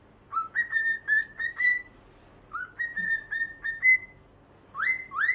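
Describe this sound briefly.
Cockatiels whistling in short, repeated whistled phrases, with brief pauses between bouts.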